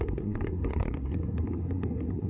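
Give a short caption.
Steady, loud low rumble of a car driving, heard from inside the cabin, with scattered short clicks and rustles close to the microphone.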